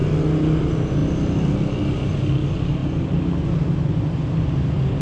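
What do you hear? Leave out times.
Steady city street traffic noise: a continuous low rumble of cars going by on a busy road.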